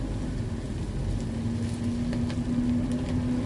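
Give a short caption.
Cornstarch-coated chicken pieces sizzling as they deep-fry in hot oil in a wok, with scattered pops as more pieces are slid into the oil.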